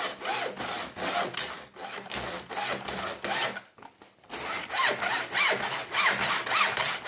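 Hand hacksaw cutting across white PVC cable trunking in repeated back-and-forth strokes, with a brief pause about four seconds in.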